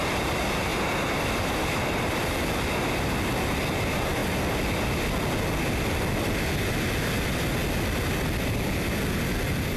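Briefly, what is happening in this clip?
Steady, loud rushing roar of the STIG-A rocket in flight, picked up by a camera mounted on the vehicle.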